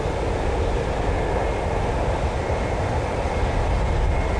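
A steady rushing roar of airfield noise, with a faint high whine over it.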